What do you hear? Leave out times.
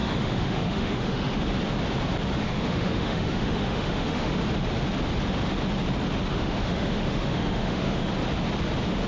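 Steady rush of floodwater pouring over a lake spillway.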